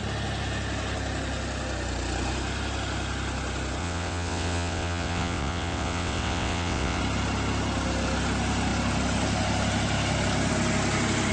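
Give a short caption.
John Deere 5310 tractor's three-cylinder diesel engine running steadily while it pulls a five-tine cultivator through soil.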